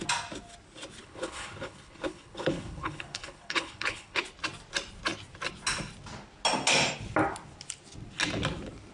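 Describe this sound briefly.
Ratchet wrench clicking as it tightens the mounting bolts of a Brembo brake caliper.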